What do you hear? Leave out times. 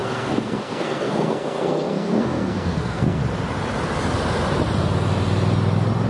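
Road traffic close by, with one vehicle's engine speeding up.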